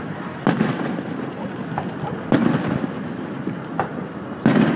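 Aerial firework shells bursting: three sharp booms about two seconds apart, with fainter pops in between.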